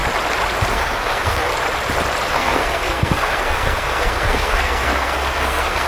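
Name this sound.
wind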